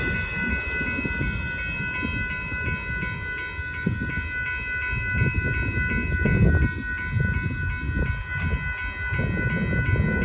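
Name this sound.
crossing bell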